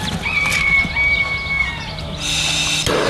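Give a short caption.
Split kindling sticks knocking against the steel feed port of a drum-style wood stove as they are pushed in.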